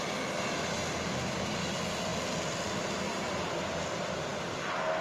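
Twin-engine turboprop plane taxiing up the runway slope and turning onto the apron, its engines giving a loud, steady roar. About five seconds in the hiss drops away and a steadier whine comes through as the plane swings round.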